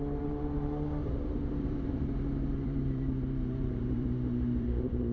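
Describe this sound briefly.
Kawasaki ZX-10R inline-four engine running at light, steady throttle in slow traffic.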